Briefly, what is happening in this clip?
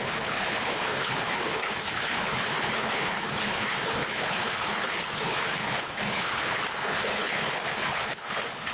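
Many small plastic Lego balls rolling and clattering through a Lego great ball contraption: a dense, steady patter of countless small clicks as the balls run along the tube rails and through its mechanisms.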